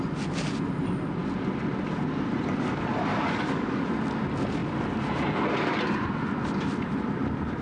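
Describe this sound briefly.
Car road noise while driving through city traffic, heard from inside the car: steady engine and tyre hum.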